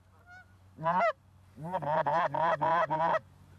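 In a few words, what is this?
goose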